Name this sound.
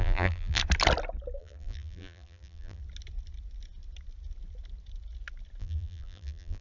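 water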